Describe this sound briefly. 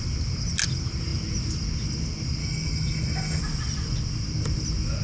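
Outdoor ambience on open water: a steady low rumble under a faint steady high hum.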